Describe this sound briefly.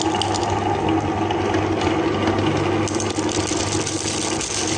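Electric meat grinder running steadily, its motor humming while the auger crushes colourful sugar-shelled chocolate candies.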